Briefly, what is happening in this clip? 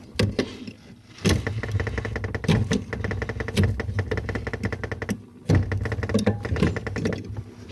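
A metal fork scraping and knocking against ice and the plastic ejector of a GE refrigerator's ice maker, prying at ice stuck in the mold.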